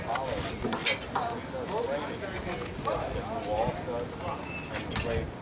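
Background voices of several people talking, not close to the microphone, with a few scattered clicks; the sharpest click comes about a second in.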